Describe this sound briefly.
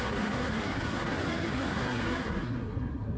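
Road and tyre noise of a car driving, heard from inside the car.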